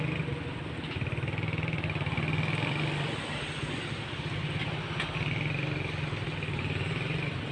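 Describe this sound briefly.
Motorcycle engine running steadily at low speed through stopped traffic, with a constant low hum and the general noise of vehicles around it.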